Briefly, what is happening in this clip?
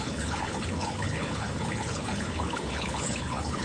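Steady outdoor background noise, an even rushing hiss with some low rumble, with faint, brief high chirps of birds scattered through it.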